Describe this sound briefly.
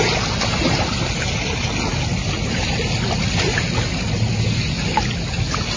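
Steady water noise of a swimming pool: water gently lapping and trickling, with a low rumble underneath.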